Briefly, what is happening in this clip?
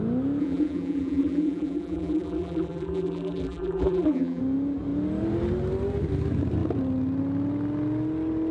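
Chevrolet Camaro SS V8 accelerating hard. After a low rumble.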